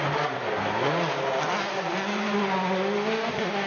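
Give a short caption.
Rally car engine revving hard on a stage, its pitch falling and rising through gear changes.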